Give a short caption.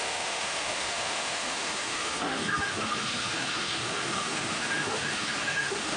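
Water and gravel pouring from a gold trommel's rotating perforated drum and rushing down a sluice box, making a steady splashing noise.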